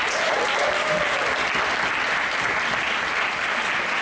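Audience applauding loudly and steadily in a council chamber at the end of a public comment.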